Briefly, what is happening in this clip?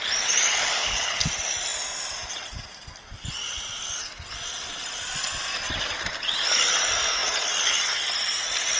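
1/10-scale RC touring car's electric motor whining, its pitch rising and falling as the throttle is worked, with tyre noise on asphalt. It eases off several times.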